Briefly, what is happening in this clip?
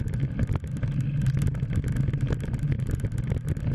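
Wind rushing over a mountain bike camera's microphone, with the rumble and rattle of the bike rolling fast down a dirt singletrack and a steady run of small knocks from the trail surface.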